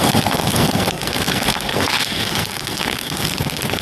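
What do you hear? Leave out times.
Bonfire of dry branches and brushwood burning, a dense stream of sharp crackles and pops.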